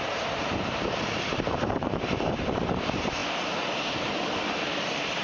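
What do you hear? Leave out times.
Jet engines of a Sun Country Boeing 737 running at low taxi power: a steady rush with a high whine in it as the airliner taxis toward the gate.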